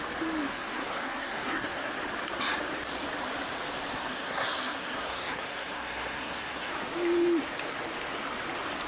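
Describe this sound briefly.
Steady rush of a rocky stream.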